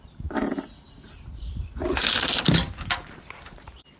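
Steel chain links rattling and clinking against a metal chain-holder plate and the body panel, one short burst about two seconds in lasting under a second.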